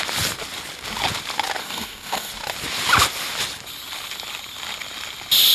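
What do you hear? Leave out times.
Nylon rustling and handling noise as a sleeping bag is packed into its stuff sack.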